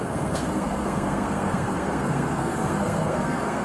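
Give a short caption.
A motor vehicle idling: a steady low hum under an even hiss, with two faint ticks.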